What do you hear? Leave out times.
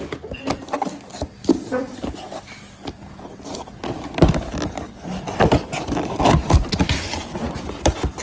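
A plastic carrier bag rustling and crinkling as boxed kitchenware is taken out and handled, with cardboard boxes scraping and knocking as they are set down.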